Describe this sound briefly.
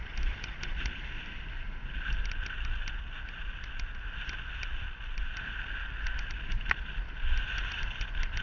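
Wind rush on the microphone and rolling road noise from a road bike descending fast, with a steady high whir and frequent small rattling clicks.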